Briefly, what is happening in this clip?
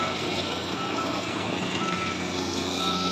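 A diesel locomotive hauling passenger coaches slowly past: a steady engine drone with the rumble of the cars rolling over the rails.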